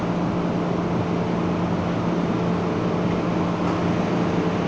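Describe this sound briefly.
MTR M-Train door-closing warning.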